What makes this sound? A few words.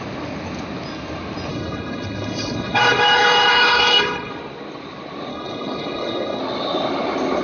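light-rail train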